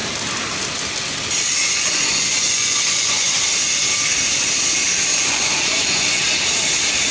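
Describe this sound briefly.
Steel fabrication shop noise.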